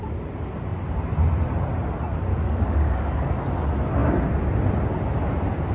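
Steady low rumble of street noise, with vehicle engines running, growing a little louder about a second in.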